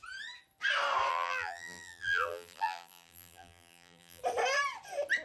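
Young children shrieking and squealing in rough play: a loud scream about a second in, then high yelping squeals that rise and fall, with more squeals near the end.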